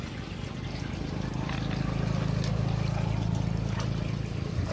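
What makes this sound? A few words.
water trickle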